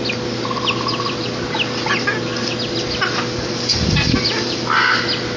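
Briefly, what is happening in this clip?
Backyard chickens and guinea fowl clucking and calling.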